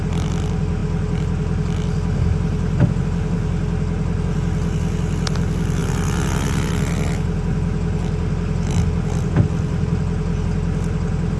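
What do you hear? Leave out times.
Small pit bike engine running with a steady low drone, its pitch shifting a little as the rider works the throttle.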